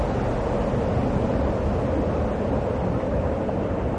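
Niagara Falls' water thundering down into the gorge: a steady, deep rush of noise that does not change.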